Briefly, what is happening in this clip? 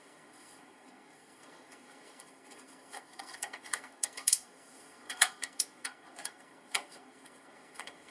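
A Phillips screwdriver backing the screws out of a hard drive's mounting in a steel drive caddy: scattered small metallic clicks and scrapes.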